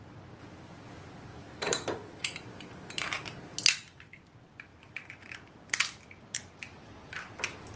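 Walnut shells cracked open one after another with a small hand tool on a plastic cutting board: a series of sharp, irregular cracks and crunches that start about one and a half seconds in.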